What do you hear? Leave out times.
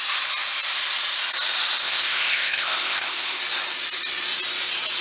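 Abrasive blast nozzle hissing steadily as compressed air and grit strip paint from a car body, fed by a towable diesel air compressor.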